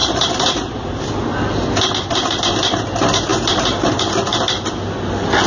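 Manual typewriter being typed on fast: runs of rapid key strikes, a pause about half a second in, then a dense run and one louder strike near the end.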